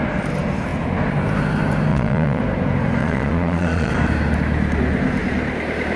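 Street noise dominated by a motor vehicle engine's low rumble, which grows louder through the middle and eases off near the end.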